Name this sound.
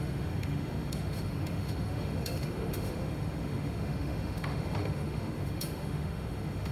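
cutlery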